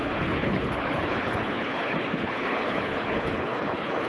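Diesel-hauled freight train of open wagons passing at a distance: a steady, even drone of the locomotive's engine and the rolling wagons.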